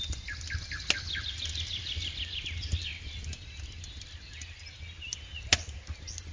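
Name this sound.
campfire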